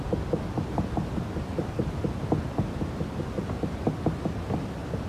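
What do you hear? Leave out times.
Wooden stick dabbing and pressing resin-soaked fiberglass mat onto a boat hull.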